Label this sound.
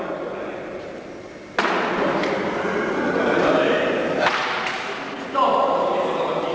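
target board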